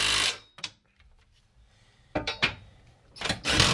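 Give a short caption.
Cordless impact wrench running in the mounting bolts of a rear chassis (cradle) brace.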